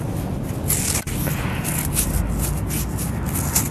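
Fingers scraping and sifting through coarse sand and gravel to pick out a buried coin: a run of short, irregular gritty scrapes with one sharp click about a second in.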